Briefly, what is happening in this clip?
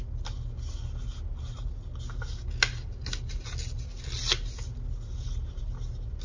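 Scissors snipping paper in short, irregular cuts, with paper being handled and rustled between the snips, over a steady low hum.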